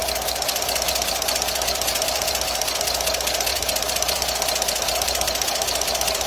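Isuzu E120 diesel engine running steadily with its rocker cover off, the exposed valve train giving a rapid, even ticking. Its valve clearances keep drifting after adjustment, which is traced to worn cam lobes and tappets.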